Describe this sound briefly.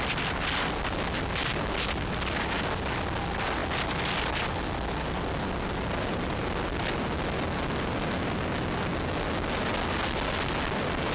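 Go-kart engine running continuously at racing speed, heard from on board the kart, loud and steady, with wind buffeting the microphone.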